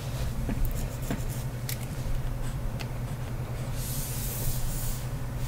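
Stylus strokes scratching across a drawing tablet's surface in short and longer passes, with a few light clicks, over a steady low hum.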